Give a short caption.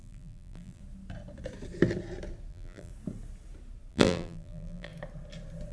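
Muji aroma diffuser being handled.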